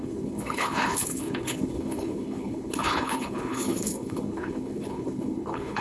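A few soft taps and rustles as chopped green onion pieces are scooped by hand off a plastic cutting board and dropped into a bowl, over a steady low room hum.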